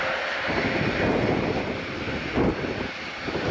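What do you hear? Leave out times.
Airbus A400M Atlas's four turboprop engines running as the aircraft rolls along the runway, a steady droning tone under a propeller rush that swells and fades.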